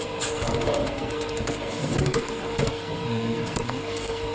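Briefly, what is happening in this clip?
Computer keyboard being typed on: irregular runs of key clicks with pauses between them, over a steady low electrical hum.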